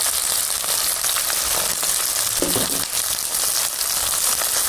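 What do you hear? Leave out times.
Chopped duck meat sizzling in hot mustard oil in a kadai over a high flame, a steady high hiss. Now and then it is stirred, with short scrapes and knocks against the pan.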